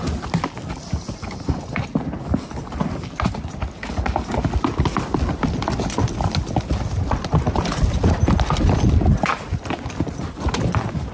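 Hooves of saddle horses walking single file on a dirt forest trail strewn with sticks: an irregular clatter of hoofbeats, busiest in the middle.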